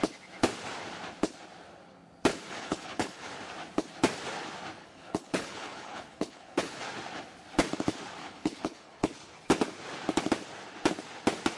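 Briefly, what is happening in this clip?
A firework battery (cake) firing shot after shot.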